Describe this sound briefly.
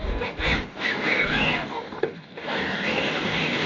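Electric motor and gearbox of a 1/10-scale RC crawler whining under throttle while the truck is stuck.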